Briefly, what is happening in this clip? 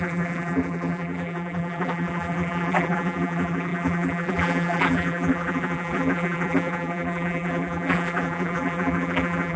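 Steady rumble of a small wooden fishing boat at sea.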